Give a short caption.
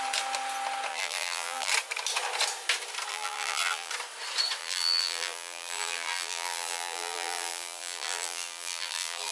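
Steel beams and crane chains being handled. A steady background hum.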